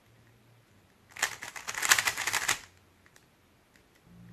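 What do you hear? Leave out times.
3x3 speedcube being turned quickly through an algorithm, its plastic layers clicking and clacking in rapid runs.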